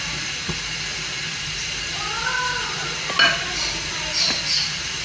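Steel spoon spreading oil over rolled dough on a wooden board, with a sharp clink a little past halfway and another at the end. A short rising-then-falling cry sounds in the background near the middle.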